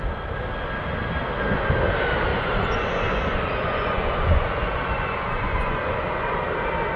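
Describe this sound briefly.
C-17 Globemaster III's four Pratt & Whitney F117 turbofan engines running as the jet taxis and turns on the runway.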